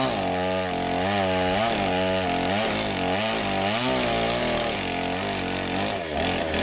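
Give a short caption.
Spear & Jackson SPJS4546 petrol chainsaw's two-stroke engine running at low speed.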